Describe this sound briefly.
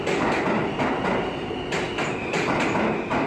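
New York City subway train running along the platform.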